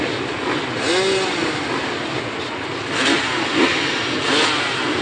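Motocross motorcycle engines revving, the pitch rising and falling about a second in.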